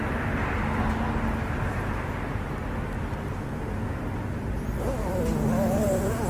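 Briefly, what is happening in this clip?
Steady low rumble of distant road traffic.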